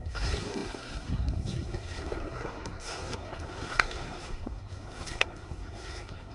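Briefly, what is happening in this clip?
Water sloshing and lapping.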